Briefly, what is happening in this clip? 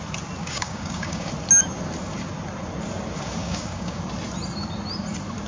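Outdoor ambience.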